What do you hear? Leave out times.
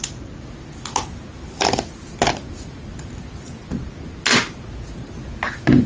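Scattered small clicks and scrapes of hand-handled plastic parts: a trunk release button, its wire and a plastic trim panel.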